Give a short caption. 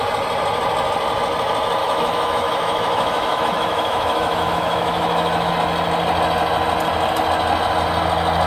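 Sound-equipped HO-scale model diesel locomotive running with its train: a steady diesel engine sound from the locomotive's speaker.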